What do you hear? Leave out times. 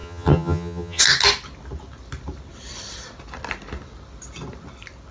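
Close-up eating sounds of a person chewing chicken wings.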